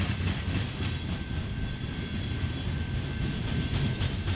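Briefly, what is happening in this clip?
Loaded iron ore hopper cars of a long freight train rolling past at slow speed: a steady rumble of steel wheels on rail with a continuous run of clicks as the trucks pass over the rail joints.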